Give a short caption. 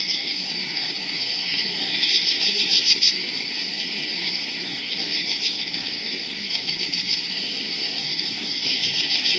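Outdoor animal chorus: a steady high-pitched drone throughout.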